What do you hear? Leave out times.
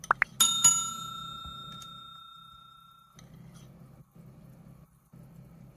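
A metal spoon knocks a few times on the rim of a stainless steel pot as semolina dumplings are dropped into the soup.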